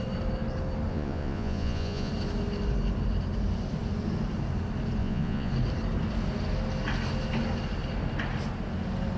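Steady low background rumble, like distant traffic. A few faint short ticks come near the end.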